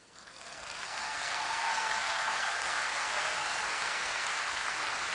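Audience applauding, building up about half a second in after a brief silence and then holding steady.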